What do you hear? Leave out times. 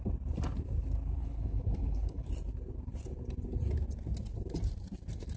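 Toyota Tacoma pickup creeping slowly downhill on snow: a low engine rumble with the tires crunching and crackling through the snow.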